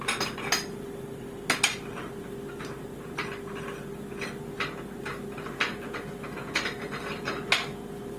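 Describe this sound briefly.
Metal parts (steel nuts, washers and rods) clinking and knocking against each other and the workbench as they are handled and fitted together.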